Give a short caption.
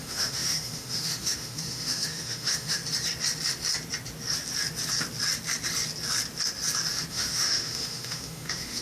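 A toothbrush scrubbing teeth in quick back-and-forth strokes.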